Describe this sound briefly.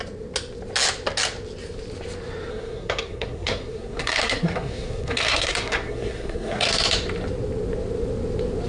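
Torque wrench ratchet clicking in several short bursts as it tightens the band adjustment screw of a Ford C6 automatic transmission toward 120 inch-pounds.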